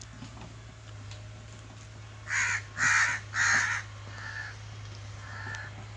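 A crow cawing three times in quick succession about two and a half seconds in, then two fainter caws.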